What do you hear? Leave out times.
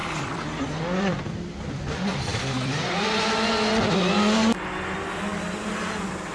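Rally car engine revving hard, its pitch climbing and dipping repeatedly through gear changes as the car approaches at speed.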